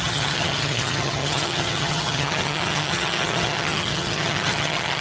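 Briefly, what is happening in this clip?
Many full-size demolition-derby cars' engines running and revving together, with a few sharp crashes of cars ramming each other.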